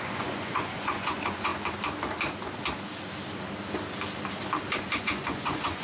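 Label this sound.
knife chopping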